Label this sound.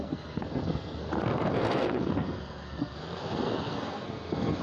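tractor engine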